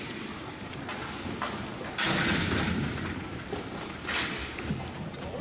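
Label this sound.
whistle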